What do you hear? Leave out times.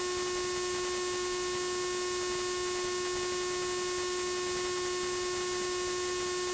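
A steady, unchanging hum: one strong pitch with fainter higher overtones over a constant hiss.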